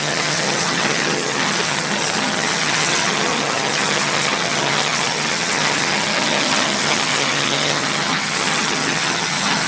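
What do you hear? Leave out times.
Several demolition derby cars' engines running and revving together, their pitches rising and falling and overlapping over a dense, loud din.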